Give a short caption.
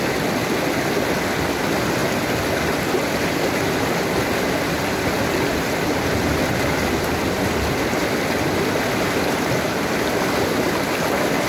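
Fast, shallow stream rushing over rocks and through rapids: a steady, even rush of water.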